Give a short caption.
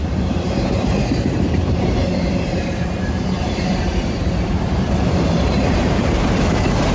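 Freight train of enclosed autorack cars rolling past close by.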